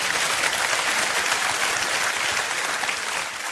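Audience applauding: dense, steady clapping that eases slightly near the end.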